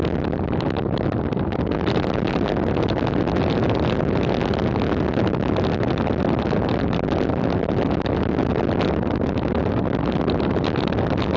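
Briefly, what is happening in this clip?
Steady rush of wind over the microphone of a camera mounted on a road bike riding at about 25 mph in a racing pack.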